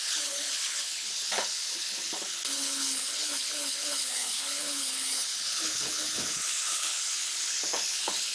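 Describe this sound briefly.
Angle grinder with a sanding disc running against wood, its motor pitch wavering up and down as it is pressed onto the curved wooden workpiece and eased off.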